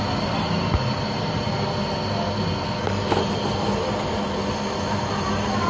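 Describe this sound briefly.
Steady hiss and rumble of a lidded pan of mutton curry simmering on a gas burner.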